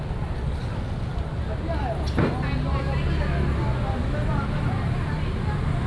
Zhongzheng St., 羅東鎮仁和里 - Walking in the traditional market
Walking in the traditional market, A lot of motorcycles, Rainy day, vendors peddling, Binaural recordings, Sony PCM D100+ Soundman OKM II